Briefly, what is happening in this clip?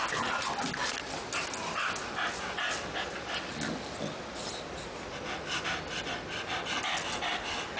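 English bulldogs panting in quick, irregular breaths.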